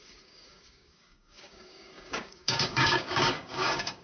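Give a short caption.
Metal griddle and locking pliers being handled on a steel workbench.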